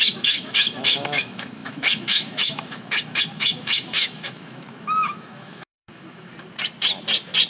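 Baby macaque screaming in rapid, harsh, repeated cries, about four a second, a sign of distress as it rolls on the ground. The cries stop briefly past the middle, where a short chirp is heard, then a few more come near the end.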